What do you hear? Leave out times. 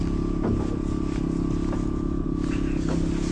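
Steady electric hum of the bowfishing boat's trolling motor.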